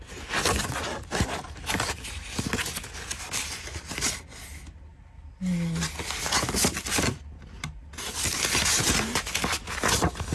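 Paper rustling and crinkling as a thin card and a paper envelope and folder are handled, slid out and leafed through. It comes in several crackly bursts with brief pauses between them.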